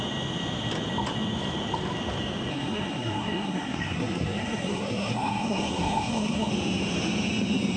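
RET low-floor tram rolling round a curve and passing close, its wheels squealing in steady high tones that slide lower in the second half, over a low running rumble that grows louder as it nears. A couple of light clacks come between a half and one and a half seconds in.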